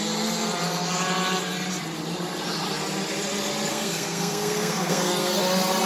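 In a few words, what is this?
kart engine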